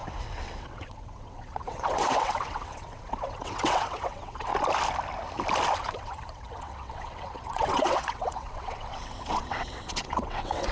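Shallow lake water splashing as a flathead catfish is handled and released: about five sharp splashes between one and a half and seven and a half seconds in, then smaller ones near the end.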